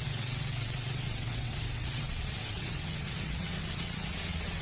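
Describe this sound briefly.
An engine running steadily at close range, its pitch shifting a few times.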